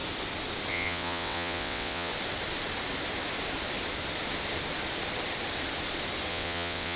頂草南, 埔里鎮桃米里 - Next to the river
Bird sounds, Cicadas cry, The sound of the river, Frog sounds